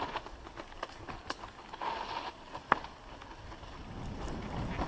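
Mountain bike rolling downhill over a dry dirt trail strewn with leaves, with scattered sharp clicks and rattles from the bike. The low rumble of the tyres on the ground grows louder near the end.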